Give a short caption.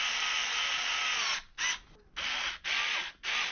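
Power drill driving galvanised screws: several short bursts of the motor.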